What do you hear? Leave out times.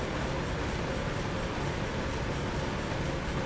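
1924 Mirrlees five-cylinder diesel pumping engine running steadily, a loud continuous mechanical beat with a faint steady whine above it.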